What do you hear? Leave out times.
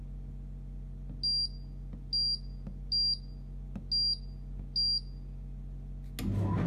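Hoover Dynamic Next tumble dryer's control panel beeping as buttons are pressed for service mode: one longer beep.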